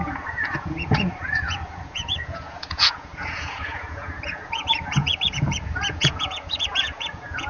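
Newly hatched ducklings peeping: many short, high calls repeated in quick runs, densest in the second half. A single sharp knock about two and a half seconds in as a hand reaches in among them.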